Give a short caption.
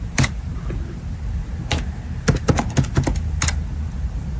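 Key presses on a Casio PB-300 programmable calculator's keyboard: irregular small clicks, some single and some in quick runs, as a BASIC command is typed in.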